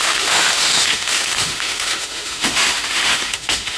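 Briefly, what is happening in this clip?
Footsteps crunching and crackling through dry fallen leaves and brushing through undergrowth.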